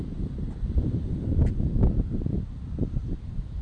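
Wind buffeting the microphone: a gusty low rumble that swells and dips, with a faint click about one and a half seconds in.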